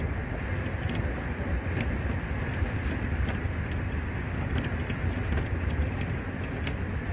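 Nankai 2000 series electric train running at speed, heard from the driver's cab: a steady rumble of wheels on rail, with a few short clicks scattered through.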